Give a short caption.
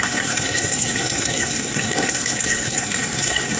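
Aquarium water bubbling and trickling steadily from the tank's aeration, with a constant patter of small bubble pops.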